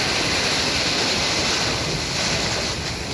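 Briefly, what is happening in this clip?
Sea surf breaking and washing up the beach.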